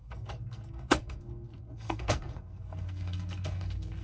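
Two sharp plastic knocks, about a second apart, as the Dometic Mini Heki skylight's plastic inner frame is handled and pushed up against the ceiling opening, over a low steady hum.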